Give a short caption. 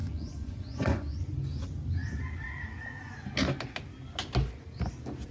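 Sharp knocks and clacks on the plastic body of a Sharp twin-tub washing machine as it is handled.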